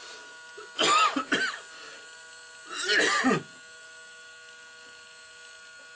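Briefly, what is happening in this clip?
Steady electric hum with several pitched tones from a small motorised display turntable turning the stone.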